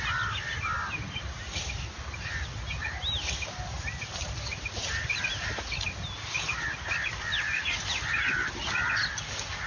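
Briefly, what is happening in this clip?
Several birds calling throughout: short repeated calls and quick rising chirps, some in clusters of two or three, over a steady low rumble.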